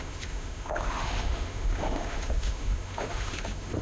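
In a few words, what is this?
kayak paddle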